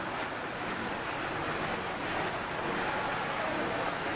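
Indoor garden waterfall splashing down with a steady rush of falling water.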